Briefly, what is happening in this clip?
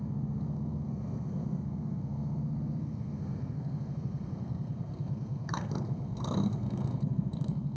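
Motorcycle engine running steadily at low road speed, heard from the rider's seat in a line of motorcycles.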